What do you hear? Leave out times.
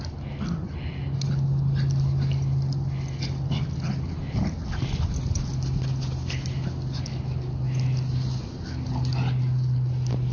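Two dogs play-fighting, with long low play-growls broken by short pauses and a few sharp clicks.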